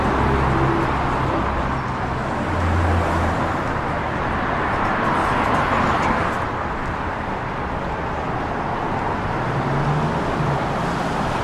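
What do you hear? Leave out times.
City street traffic.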